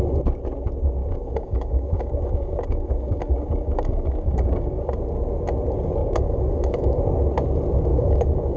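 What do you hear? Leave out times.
Riding noise from a bicycle rolling along a paved path: a steady low rumble of wind on the microphone and tyres on asphalt, with scattered light clicks and ticks.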